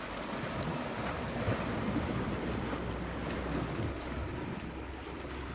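Sea waves washing steadily against a rocky shore, with wind buffeting the microphone.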